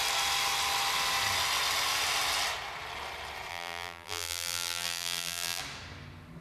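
Battery-powered caulking gun's motor running as it pushes a bead of windshield urethane out of its long barrel. It runs steadily, eases off briefly about two and a half seconds in, runs again, then stops about five and a half seconds in.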